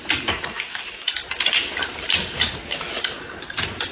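Crawfish shells being cracked and peeled by hand: a run of irregular sharp clicks and crackles, with one louder crack about halfway through.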